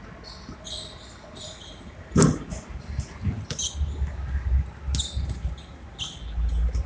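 Outdoor park ambience: short high chirps now and then, over a low rumble that swells in patches like wind on the microphone, with one sharp thump about two and a half seconds in.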